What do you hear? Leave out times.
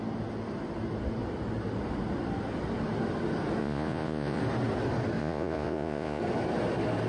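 A JR East E233 series electric train pulling away from the platform. Its electric traction motors give a whine that rises slowly in pitch as the train speeds up, over a steady rumble of wheels on rails.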